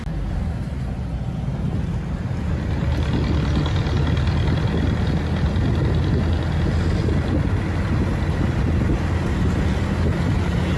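Steady low rumble of a moving vehicle's engine and road noise, with wind buffeting the microphone; it grows louder about three seconds in.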